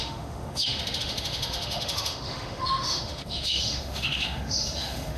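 Small birds chirping outside, short high calls coming one or two a second, over a steady low rumble.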